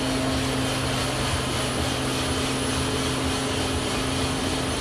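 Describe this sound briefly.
Coffed SR5 5 kg coffee roaster running, a steady mechanical drone of its fans and motors with a low hum.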